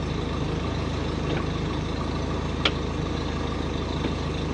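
Mercury outboard motor idling steadily, with a couple of faint clicks about one and a half and two and a half seconds in.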